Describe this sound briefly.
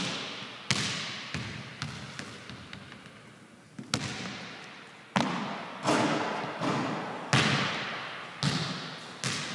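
A basketball bouncing again and again on a hardwood gym floor at an irregular pace, each impact echoing through the large, empty hall.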